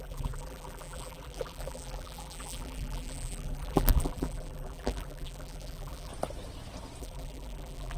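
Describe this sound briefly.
Water running and trickling steadily.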